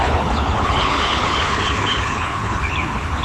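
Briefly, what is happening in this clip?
Small birds chirping in short repeated phrases.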